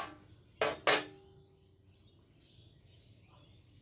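Three sharp metallic clanks within about the first second, each ringing briefly, as pliers and a circuit board knock against the inverter's sheet-metal chassis while the board is worked free.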